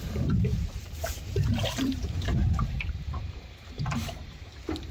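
Water splashing and slapping against a small boat's hull in uneven bursts, with scattered knocks and handling noise.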